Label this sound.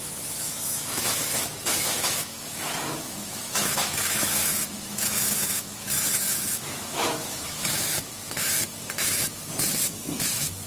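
MIG welder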